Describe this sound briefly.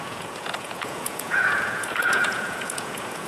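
A crow cawing in bouts of short, evenly spaced caws.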